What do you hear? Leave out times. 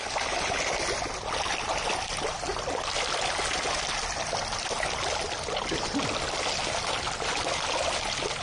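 A dense crowd of koi thrashing at the water surface in a feeding frenzy: continuous watery splashing with many small slaps and drips.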